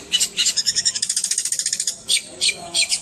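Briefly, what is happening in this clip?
Long-tailed shrike (cendet) singing.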